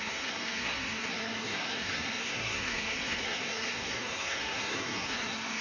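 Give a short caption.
Cardboard baling-line machinery running with a steady, even whirring noise and a faint hum underneath.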